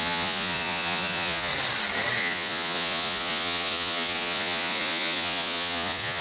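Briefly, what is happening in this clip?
Stihl MS 181 two-stroke chainsaw with a carving bar running at high revs and cutting into English oak, its engine pitch repeatedly falling and rising as the cut goes on.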